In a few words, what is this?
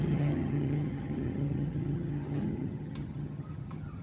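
motor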